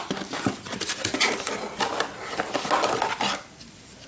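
Cardboard box and packaging being handled as the box flaps are opened: a run of light knocks, scrapes and rustles that stops about three and a half seconds in.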